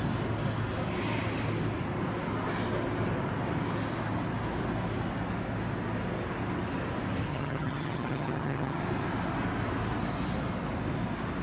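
Steady city background noise: distant road traffic with a constant low hum.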